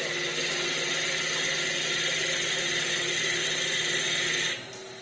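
Vertical CNC wood lathe turning a wooden workpiece, a loud steady machine whine with cutting noise. About four and a half seconds in it drops suddenly to a quieter steady hum.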